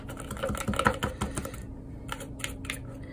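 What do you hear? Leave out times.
Paper and a kraft-paper folder being handled on a tabletop: a loose scatter of light taps, clicks and rustles as a sheet is folded and put away.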